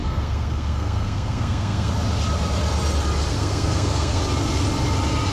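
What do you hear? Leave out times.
Two GE AC44C6M diesel freight locomotives passing close by, with a steady deep engine rumble and wheels running on the rail.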